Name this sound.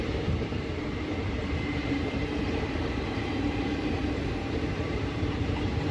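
passenger train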